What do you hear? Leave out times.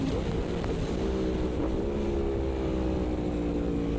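Yamaha YZF-R1M's crossplane inline-four engine running at a steady cruise.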